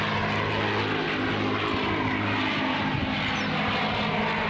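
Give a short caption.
Two P-51 Mustangs' V-12 piston engines droning loudly and steadily in close formation, the pitch sliding slowly down and back up as the pair climbs and rolls overhead.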